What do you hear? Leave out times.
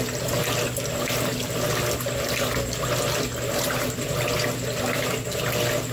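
Electrolux top-load washing machine agitating a load of bed sheets in water on turbo agitation: rhythmic sloshing and splashing over a steady low motor hum.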